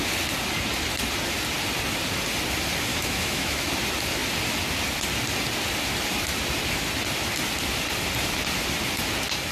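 Wood fire burning in a small metal fire pit: a steady rushing hiss with scattered sharp crackles and pops of the burning wood, the loudest about a second in and about five seconds in.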